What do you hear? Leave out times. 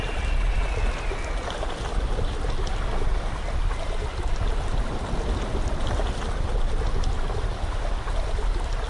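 Steady rushing noise of flowing water, heavy in low rumble.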